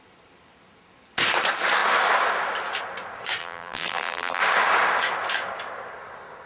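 Two .22 rifle shots from a Remington 572 pump-action, about two and a half seconds apart, each followed by a long echo that fades away over a couple of seconds, with a few smaller sharp cracks between them.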